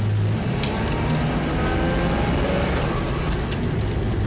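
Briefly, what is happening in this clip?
The supercharged 4.4-litre Northstar V8 of a 2009 Cadillac XLR-V, heard from inside the cabin while driving.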